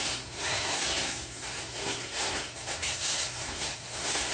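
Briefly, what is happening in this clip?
Crumpled packing paper and plastic wrap rustling and crinkling in irregular handfuls as it is pulled apart and pushed aside, with a few dull knocks.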